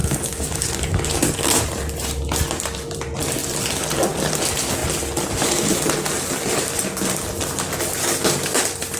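Plastic mailer bag and a tape-wrapped brown paper parcel crinkling and rustling as they are handled and the parcel is worked out of the bag, with sharper crackles about one and a half seconds in and near the end.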